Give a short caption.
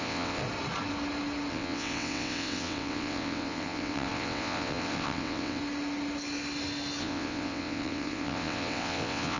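CNC circular saw blade sharpening machine running.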